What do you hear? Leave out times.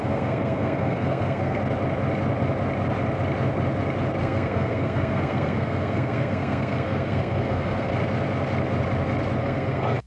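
Diesel locomotive engine idling, a steady low hum.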